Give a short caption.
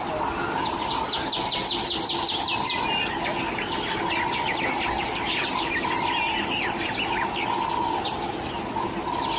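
Bush ambience: a steady high-pitched insect drone with scattered bird chirps.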